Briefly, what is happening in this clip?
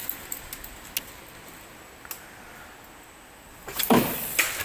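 Small scattered clicks and ticks of a spinning rod and reel being handled.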